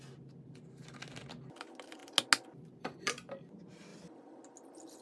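Glass carafe and its lid being handled: a run of light clicks and taps, with four sharper clicks in the middle, then orange juice pouring into the glass carafe near the end.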